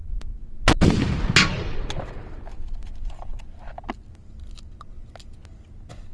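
A single shot from an 1854 Lorenz muzzle-loading rifle-musket with a paper cartridge: a loud, sharp report about half a second in, a second sharp crack about two-thirds of a second later, then a long fading echo. Faint whirring and clicks follow as the bullet spins in flight, a whirr caused by paper from the cartridge stuck in the rings of the bullet.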